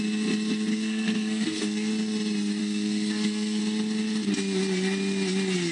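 Engine of a portable fire pump running at high, steady revs, its pitch sagging about four seconds in and then falling steeply near the end as it loses speed: the sign of the defect that stopped the run.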